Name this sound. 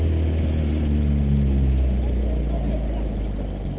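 car engine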